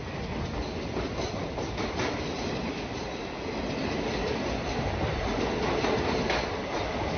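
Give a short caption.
Passenger train coaches passing at speed close by inside a railway tunnel: a steady, loud rumble of wheels on rails, with occasional sharp clicks as the wheels cross rail joints.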